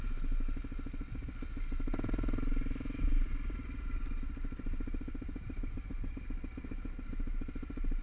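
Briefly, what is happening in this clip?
Honda CRF250L's single-cylinder four-stroke engine running steadily as the dual-sport bike rides along a dirt trail.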